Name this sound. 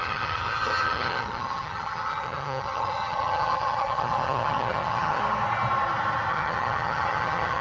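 model train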